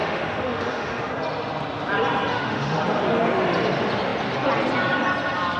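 Voices of onlookers calling out and chattering during a pencak silat bout, echoing in a large hall, with dull thuds from the fighters on the foam mat.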